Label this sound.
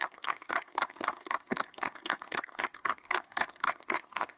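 applause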